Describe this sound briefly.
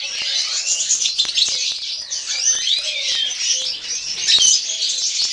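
European goldfinch singing.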